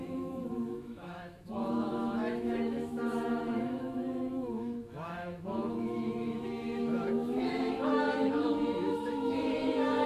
cologne, filmhaus, filmhaus choir
first performance of the cologne based filmhaus choir conducted by guido preuss - recording 01
soundmap nrw - social ambiences and topographic field recordings